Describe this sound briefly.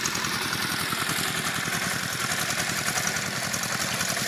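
Small engine of a mini double-drum vibratory road roller running steadily, with a fast, even chug.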